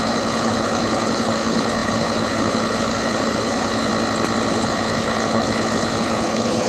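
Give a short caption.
Carrier outdoor air-conditioning condensing unit running steadily, its fan turning behind the top grille with a constant mechanical hum.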